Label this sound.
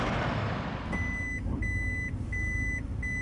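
vehicle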